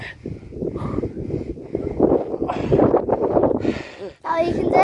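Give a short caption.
Steady low rumbling noise.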